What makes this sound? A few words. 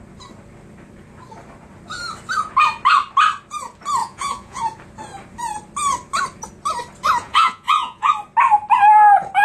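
dog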